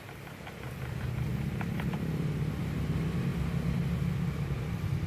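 A motor engine running steadily with a low hum that grows louder about half a second in and then holds, with a few faint ticks early on.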